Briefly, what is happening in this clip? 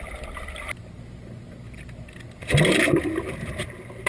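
Muffled underwater sound of a swimming pool, heard through a submerged camera: a steady hiss and gurgle of moving water.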